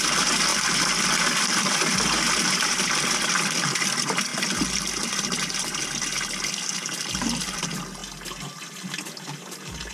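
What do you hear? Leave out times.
Backed-up water from a clogged 2-inch kitchen drain line gushing out of an opened pipe joint and splashing onto the dirt floor, as the blockage's pressure is let off. A few knocks come first.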